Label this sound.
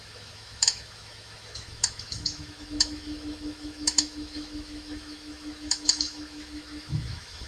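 computer mouse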